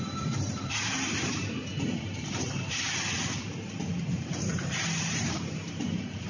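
Automatic spout-pouch filling and sealing machine running: a sharp hiss of compressed air venting from its air cylinders three times, about every two seconds, each lasting about half a second, over a steady mechanical rattle.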